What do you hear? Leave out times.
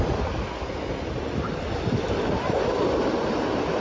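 Small waves breaking and washing over a pebble shore, a steady rush of surf, with wind buffeting the microphone.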